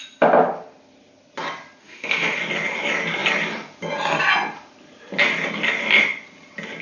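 Metal spoon clinking and scraping against porcelain bowls: a few sharp clinks near the start as it knocks against the small bowl, then several bouts of stirring a liquid soy sauce dressing, the spoon scraping round the porcelain bowl.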